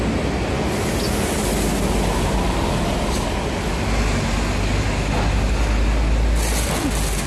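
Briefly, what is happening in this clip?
Steady road traffic noise.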